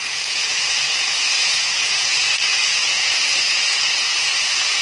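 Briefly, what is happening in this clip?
Sliced onions with a spoonful of sugar sizzling steadily as they fry in oil in a pan, browning toward caramel.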